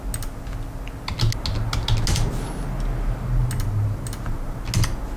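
Irregular clicking from a computer keyboard and mouse, about a dozen sharp clicks with uneven gaps.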